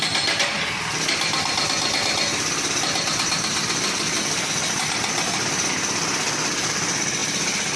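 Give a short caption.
JCB backhoe loader's diesel engine running steadily while its arm breaks up a concrete building.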